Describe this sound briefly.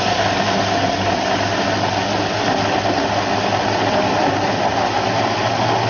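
Electric blender motor running steadily at full speed, its blades churning mango chunks, milk and sugar into a smooth shake.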